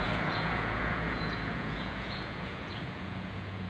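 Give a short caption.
A road vehicle passing.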